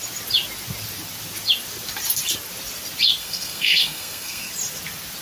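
Birds chirping: a handful of short, high chirps, each falling in pitch, at irregular intervals over a faint steady background.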